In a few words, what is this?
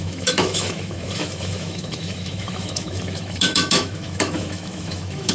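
spoon stirring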